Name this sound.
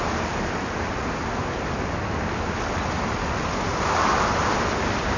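ambient noise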